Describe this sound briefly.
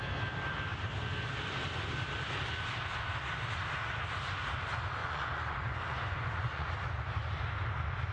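Boeing 757-200 airliner's two jet engines spooling up to takeoff power as it accelerates down the runway.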